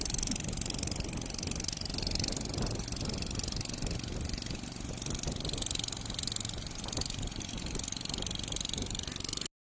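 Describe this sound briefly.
Mahindra 605 DI 4WD tractor's diesel engine running steadily as it works the boat on the beach.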